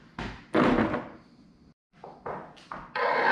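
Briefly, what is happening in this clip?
A handheld rotary tool runs steadily.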